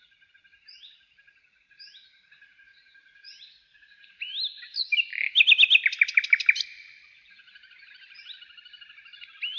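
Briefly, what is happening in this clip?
Songbirds singing in repeated phrases of chirps and fast trills.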